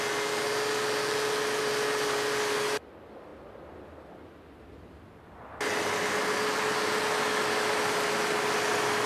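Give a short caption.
Snowmobile engine running at a steady speed: one high, steady tone over loud hissing track-and-snow noise.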